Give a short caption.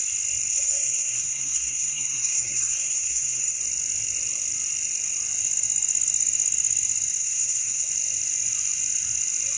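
Steady, high-pitched night chorus of crickets, unbroken throughout.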